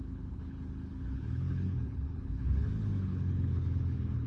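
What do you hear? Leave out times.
Jeep's engine revving up and dropping back in several short surges as it crawls up a steep rocky trail at low speed.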